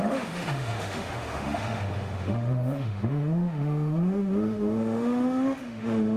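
Rally car engine, pitch falling as it slows for a corner, then accelerating hard away with the pitch climbing through the revs and dropping at an upshift. The sound cuts off abruptly near the end.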